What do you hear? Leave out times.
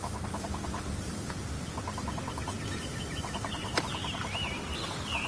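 Outdoor yard ambience: a steady low rumble.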